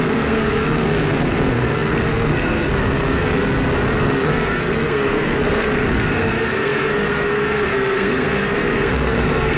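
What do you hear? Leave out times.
Syma X5C quadcopter's four small electric motors and propellers whining loudly, recorded right beside them on the drone's own camera, the pitch wavering as the throttle is worked.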